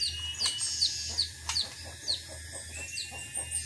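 Birds calling: a short, high, falling chirp repeated about two to three times a second, with a longer steady whistled note near the start and again near the end, over a low steady hum.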